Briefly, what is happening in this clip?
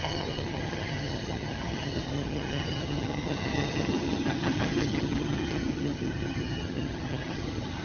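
A train passing close by on the main line: steel wheels clattering in a quick rhythm over the rail joints, with a heavy rolling rumble.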